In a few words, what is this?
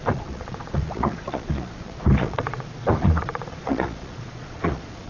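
boat hull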